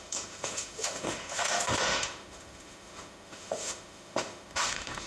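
Handling noise of a hard disk drive being turned over by hand: scattered clicks, knocks and rustles, with the loudest knocks bunched about two seconds in and a few more near the end.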